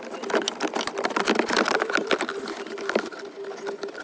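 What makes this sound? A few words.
plastic clips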